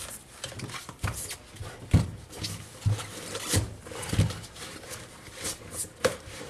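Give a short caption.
Hands pulling the padded liner out of a Micro MT Plus inline skate and turning over its hard plastic shell: fabric rubbing and scraping, with irregular knocks and clicks of plastic.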